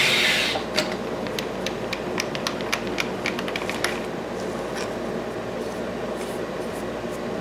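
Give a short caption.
Milling machine end mill cutting into a metal mold blank.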